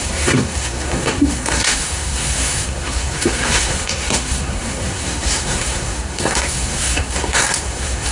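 Handling and rustling of a knee brace and clothing as it is fitted on the knee. A few short, sharp sounds are scattered through it, over a steady low hum.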